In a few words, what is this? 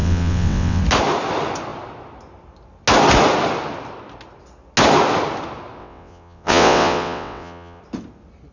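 pistol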